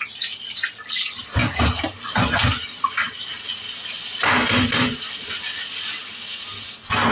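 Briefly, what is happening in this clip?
Kitchen tap running into a stainless-steel sink while dishes are washed by hand, with repeated clinks and clatters of dishes and cutlery over the steady water.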